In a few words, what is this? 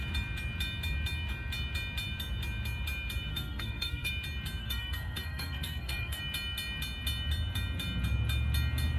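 crossing bell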